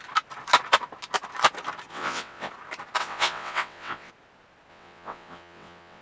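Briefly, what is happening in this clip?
Hollow 3D-printed plastic parts clattering and tapping against each other and the bench as they are handled and set down.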